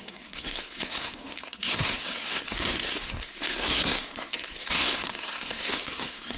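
Boots crunching and crackling through dry leaf litter and dead twigs underfoot, an irregular run of steps, loudest a little past the middle.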